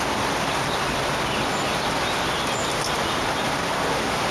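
Steady outdoor background noise with a few faint, short, high bird chirps and an occasional faint click.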